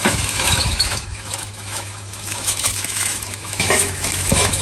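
Sheets of corrugated metal roofing being lifted and shifted by hand, scraping and rattling, with a couple of louder metallic knocks near the end.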